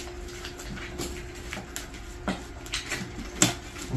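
Tourniquet strap being pulled tight and handled around a manikin's arm: scattered light clicks and rustles, with a sharper click about three and a half seconds in.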